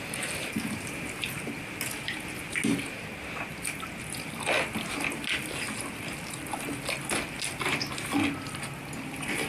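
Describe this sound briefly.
Close-miked eating by hand: wet chewing and mouth clicks, with squishing of rice and curry as fingers mix it on steel plates, heard as irregular sharp clicks and squelches.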